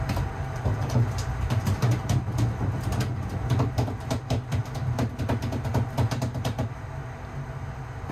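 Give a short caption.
Fishing boat's engine running with a steady low drone, under water noise and frequent sharp clicks and knocks from fishing gear on deck.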